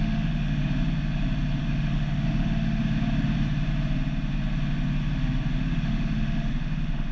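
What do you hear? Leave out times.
Turbocharged Cummins NH-180 inline-six diesel of an International F-210D dump truck, running steadily under way, heard from inside the cab.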